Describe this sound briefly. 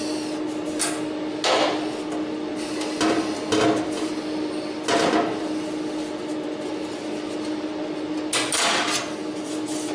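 Sheet-steel patch and locking pliers being handled and set against a pickup's inner fender: scattered short metallic clicks and clatters over a steady hum.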